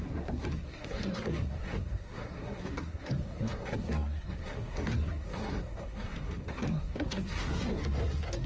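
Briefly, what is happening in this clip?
Water rushing and slapping against the hull of an Optimist dinghy under sail, with wind rumbling on the microphone; an irregular, loud, continuous wash with many short splashes.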